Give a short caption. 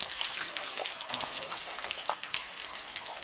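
Water dripping and splashing from a rock overhang into a shallow pool.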